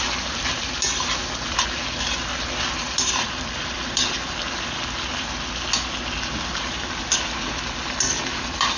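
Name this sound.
frying food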